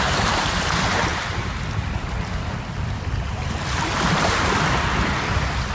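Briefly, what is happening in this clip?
Wind buffeting the microphone.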